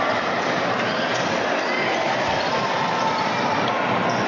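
A basketball bouncing on the court during play, against a steady din of voices.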